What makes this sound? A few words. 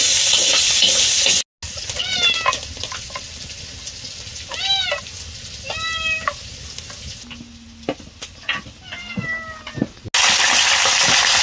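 frying food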